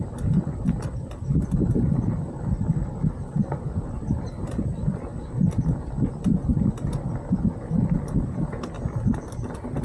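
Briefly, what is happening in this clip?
Mountain bike riding over a rough dirt track: tyres rolling with scattered rattling clicks, under a low rumble of wind on the microphone.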